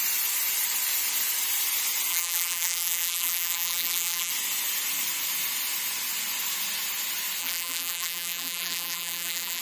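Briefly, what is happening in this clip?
Single-post car washing lift running, its drive giving a steady whirring hiss while the platform moves; the sound fades slowly.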